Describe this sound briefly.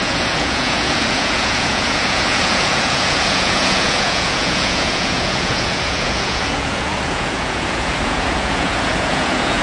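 Floodwater rushing steadily across a flooded road, with cars ploughing through the deep water and splashing.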